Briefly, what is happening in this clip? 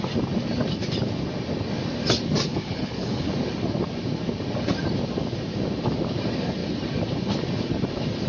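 Indian Railways passenger train running steadily on a curve, heard from aboard: a loud, continuous rumble of wheels on track with scattered, irregular clicks as the wheels pass over rail joints.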